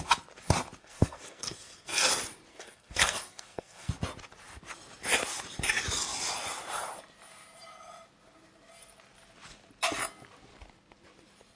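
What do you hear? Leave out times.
A plastic bowl scraper mixing flour and dough in a stainless steel bowl.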